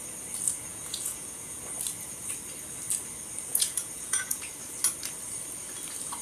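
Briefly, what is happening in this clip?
Metal spoon clinking and scraping against a small glass bowl in scattered light clicks, over a steady high-pitched whine.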